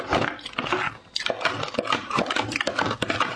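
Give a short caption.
Close-up chewing and crunching of matcha ice in the mouth: a fast, irregular crackle that keeps going.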